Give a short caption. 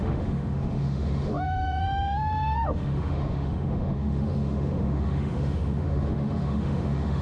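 Boat running at speed through chop: a steady engine drone under the rush of spray splashing off the hull and wind buffeting the microphone.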